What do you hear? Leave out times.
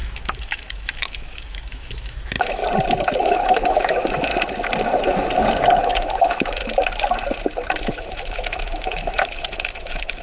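Water splashing and lapping against an action camera's housing at the surface.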